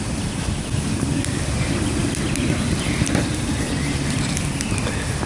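Small twig campfire burning, with a handful of sharp, scattered crackles and pops from the burning sticks.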